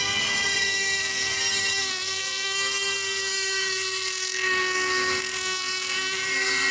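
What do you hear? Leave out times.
Several radio-controlled racing boats' motors whining at high revs out on the water, their pitches wavering a little as they turn.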